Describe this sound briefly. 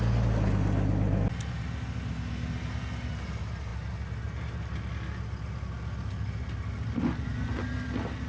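Off-road 4x4's engine running at low revs while crawling a rocky trail.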